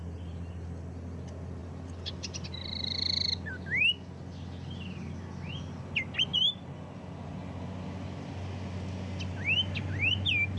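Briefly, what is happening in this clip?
Sirtu (cipoh, an iora) calling: short, sharply rising whistled notes, sometimes in quick runs, alternate with three longer harsh, buzzy calls, each led in by a fast rattle of ticks.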